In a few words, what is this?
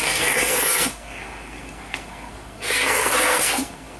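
slurping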